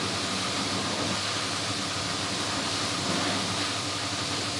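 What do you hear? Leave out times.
Steady machine hum: a motor running without pause at an even pitch, over a haze of noise.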